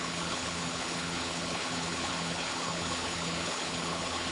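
Inside the cockpit of a de Havilland Canada DHC-6 Twin Otter in flight: its two Pratt & Whitney Canada PT6A turboprop engines and propellers run steadily, a constant low propeller drone over airflow hiss.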